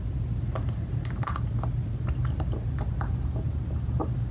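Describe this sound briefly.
Plastic stir stick scraping and clicking against the inside of a small ceramic cup as dried-out ink is stirred up with water: faint, scattered clicks over a low steady hum.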